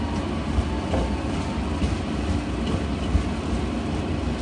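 A hand in a disposable plastic glove tossing seasoned steamed eggplant in a stainless steel bowl: steady rustling and squishing, over a low background hum.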